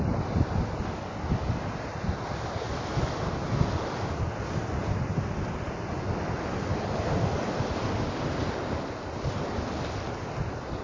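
Sea waves breaking and churning over rocks in a steady rush of surf, with wind buffeting the microphone, gustier in the first seconds.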